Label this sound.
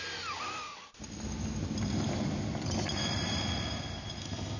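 power tool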